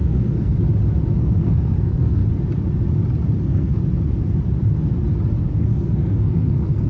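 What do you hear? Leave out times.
Steady low rumble of a jet airliner's engines and airframe heard inside the passenger cabin as the aircraft rolls along the ground.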